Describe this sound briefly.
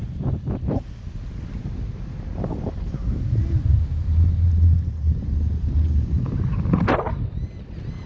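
Wind buffeting the microphone.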